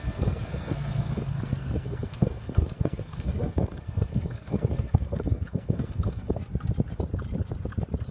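Pony's hooves clip-clopping in a quick, uneven run on a paved road as it pulls a horse-drawn cart. A steady low rumble runs underneath.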